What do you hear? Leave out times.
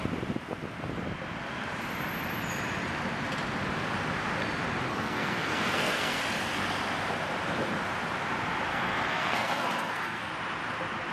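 City road traffic at a busy intersection: steady engine and tyre noise from cars and motorbikes.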